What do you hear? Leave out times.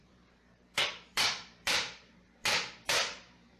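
Five hard blows struck on the orange juicer's housing to knock its parts into place, each with a short ring.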